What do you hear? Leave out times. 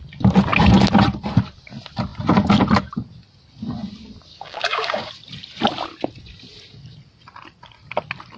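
Shallow seawater sloshing and splashing as someone wades and handles things in it.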